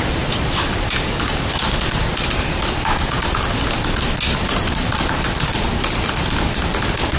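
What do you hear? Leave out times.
Fast typing on a MacBook laptop keyboard: a dense run of light key clicks.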